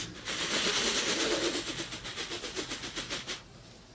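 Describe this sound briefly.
A man weeping.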